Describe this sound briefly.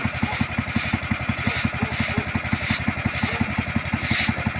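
Small single-cylinder engine of an Uragan Taiga motorized snow tug idling steadily while warming up in the cold, with a fast, even low putter.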